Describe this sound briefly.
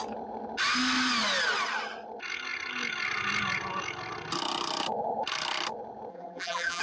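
Small electric motors of an RC model excavator whirring in repeated bursts over a steady whine.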